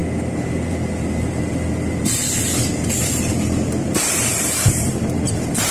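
Die-cutting press for trimming silicone keypad sheets, running with a steady motor hum. Four loud bursts of hiss break in, starting just under two and a half seconds in, and the last comes near the end.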